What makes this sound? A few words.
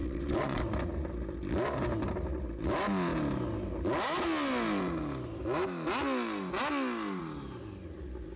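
motorcycle exhaust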